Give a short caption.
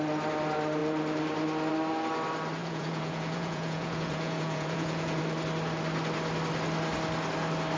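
Self-propelled forage harvester running steadily while chopping maize, a constant machine hum with a low steady tone.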